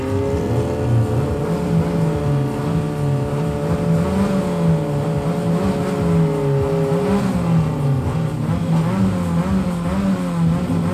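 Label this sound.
race car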